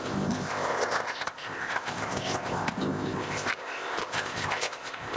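Skateboard wheels rolling on a concrete skatepark, with several sharp clacks of boards hitting the ground.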